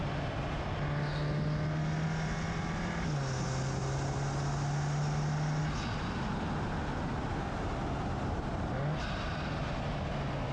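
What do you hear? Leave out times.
Audi S3 (8Y) turbocharged 2.0-litre four-cylinder driving hard up a winding road. The engine note climbs under load and jumps in pitch at each of several gear changes, with turbo whistles coming and going over steady road and wind noise.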